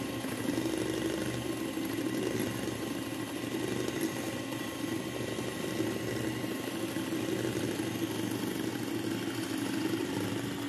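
Philips electric hand mixer running steadily, its twin beaters whisking thin cake batter in a glass bowl.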